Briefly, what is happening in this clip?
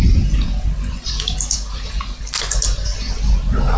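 A computer mouse clicking a few scattered times, over a faint low room hum.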